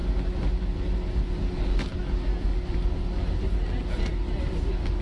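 Running sound heard inside the motor car of a JR East 115 series electric multiple unit: a steady, loud low rumble with a constant hum, broken by a few sharp clicks.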